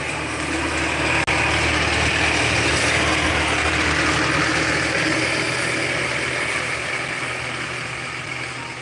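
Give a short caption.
A van driving past on the wet road.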